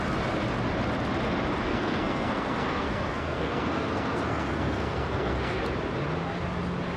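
Jet airliner passing low on landing approach: a loud, steady rush of engine noise. A low steady hum joins near the end.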